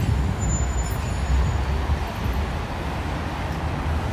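Street traffic: the low rumble of passing road vehicles, growing louder near the end.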